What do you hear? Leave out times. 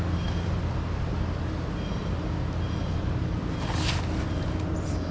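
Bass boat's electric trolling motor humming steadily.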